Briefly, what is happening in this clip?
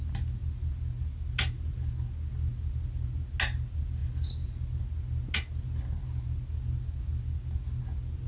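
Relay inside a plug-in air-conditioner thermostat controller clicking on and off as its dial is turned back and forth across the set point.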